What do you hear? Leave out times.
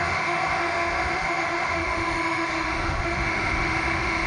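DJI Mavic Mini quadcopter hovering, its propellers giving a steady buzz of several tones that waver slightly in pitch, with gusty wind rumbling on the microphone.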